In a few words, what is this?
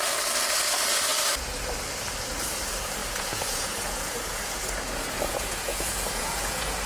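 frying food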